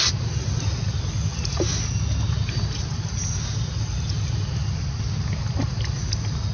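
Macaques biting and chewing pieces of cucumber: one sharp crunch just after the start and a few faint clicks, over a steady low rumble and a faint high insect hum.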